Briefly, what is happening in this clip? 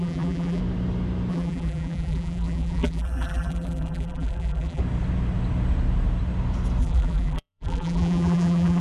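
Heavy diesel engine idling with a steady low drone, typical of a semi-truck parked at a loading dock.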